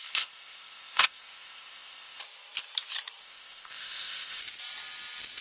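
Small clicks and knocks of a rotary tool being handled while a cut-off wheel is fitted to its tip. A high, steady whine stops just after the start and comes back about three and a half seconds in.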